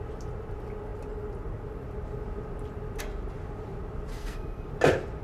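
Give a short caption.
Kitchen handling sounds.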